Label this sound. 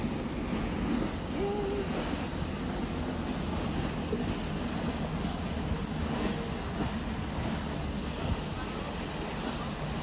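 wind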